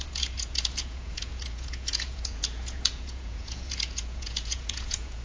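Typing on a computer keyboard: a run of quick, unevenly spaced key clicks, over a low steady hum.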